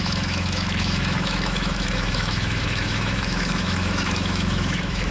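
Filtered water pouring steadily from a brass hose fitting into a plastic tub, a constant splashing stream, with a steady low hum underneath.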